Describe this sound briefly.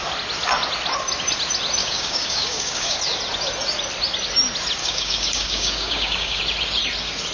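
Many small birds chirping and calling at once.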